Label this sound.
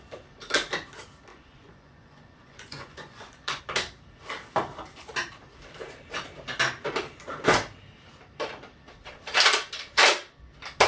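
toy blaster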